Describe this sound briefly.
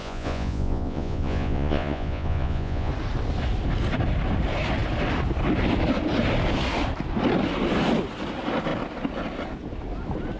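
Wind buffeting the microphone while skiing downhill, mixed with the steady hiss of skis sliding and carving on snow.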